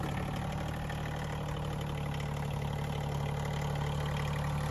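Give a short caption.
2010 Massey Ferguson 1529 compact tractor's diesel engine running steadily.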